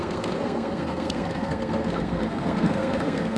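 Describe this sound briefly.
Torrential rain pouring down on roofs and gardens during a thunderstorm, a steady dense hiss.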